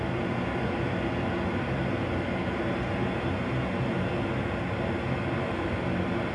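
Steady cockpit rumble and hiss of a Boeing 737 full-motion flight simulator, its simulated engine and airflow noise, with the aircraft configured gear down and flaps 15 on the base leg.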